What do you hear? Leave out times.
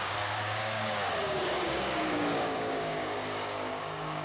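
Supercharged V8 drag car engine running loud after its pass.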